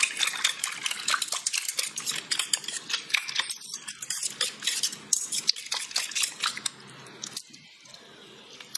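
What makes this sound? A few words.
whisking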